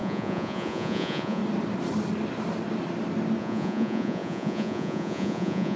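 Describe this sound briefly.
TTC Toronto Rocket subway train running at speed on surface track, heard from inside the car: a steady rumble and motor hum, with irregular clicks and clacks of the wheels on the rails.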